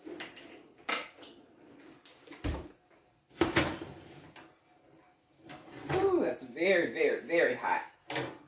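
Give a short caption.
Oven door, oven rack and a cast-iron skillet knocking and clanking as the skillet is lifted out of the oven and set down on a glass cooktop: a string of separate knocks.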